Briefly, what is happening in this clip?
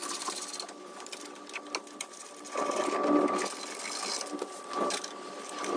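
Hand ratchet with a 10 mm socket clicking in quick runs as bolts are driven into the underside of a front bumper.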